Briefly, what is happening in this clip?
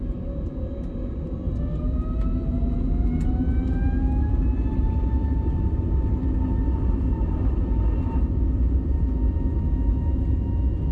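Airbus A320neo turbofan engines spooling up to takeoff thrust, heard inside the cabin.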